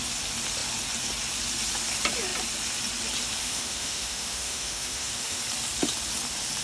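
Smash-burger patties topped with cheese sizzling steadily on a hot Blackstone flat-top griddle, with a couple of faint brief ticks.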